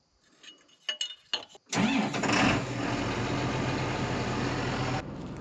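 A John Deere tractor's diesel engine being started from cold: a few faint clicks, then it cranks and catches about one and a half seconds in and settles into a steady idle, quieter near the end.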